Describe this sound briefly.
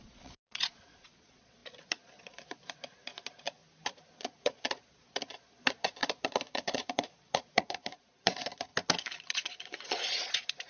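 Dense crunching and crackling as a knife cuts through a crumbly block with a flaky crust, its pieces breaking off.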